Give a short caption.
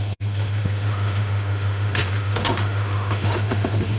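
Kitchen faucet spraying water onto a metal LED lamp housing in a stainless steel sink while it is scrubbed with a sponge, with frequent knocks and scrapes of metal against the sink. A steady low hum runs underneath.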